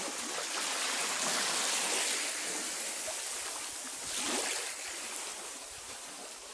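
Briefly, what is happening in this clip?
Small waves washing in over a rocky shoreline and trickling back off the rocks.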